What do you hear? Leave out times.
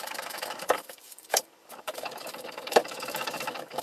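Screwdriver tip scraping and boring into drywall through the slots of a metal mounting rail. It comes as faint, rapid scratching in two stretches, with a few sharp clicks in between.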